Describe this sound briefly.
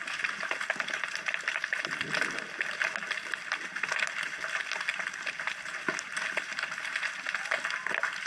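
Underwater ambience: a dense, irregular crackle of small clicks and pops over a faint hiss.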